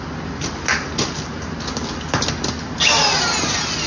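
Handling noise as a drill and its cord are picked up and moved about: a few sharp clicks, then about three seconds in a louder scraping rattle that falls in pitch and fades.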